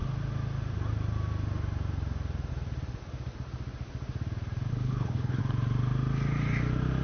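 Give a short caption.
Bajaj Pulsar N160's single-cylinder engine under way.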